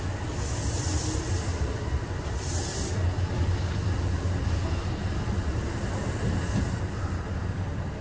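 Kintetsu 8000 series electric train running, heard from inside the leading car: a steady low rumble with rail noise, and two short hisses about a half and two and a half seconds in.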